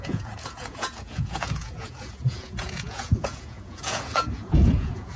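Kitchen knife slicing through a charred block of grilled meat on a plastic cutting board, with small cutting sounds and taps of the blade against the board. A heavier thump comes near the end.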